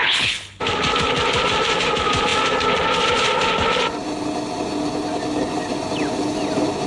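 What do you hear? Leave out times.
Birds taking off from a branch: a sudden loud burst of flapping wings.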